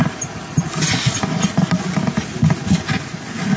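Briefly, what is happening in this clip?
Close-up handling sounds of hands working cardboard and string.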